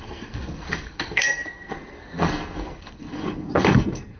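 Metal drum stands and hardware clanking and knocking as they are handled. One clank about one and a half seconds in rings on briefly, and the loudest knock comes near the end.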